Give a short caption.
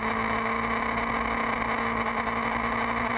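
2009 Kawasaki ZX-6R's inline-four engine running hard at track speed, its note holding mostly steady with the pitch sagging and climbing a little a few times, mixed with wind rush over the tail-mounted camera.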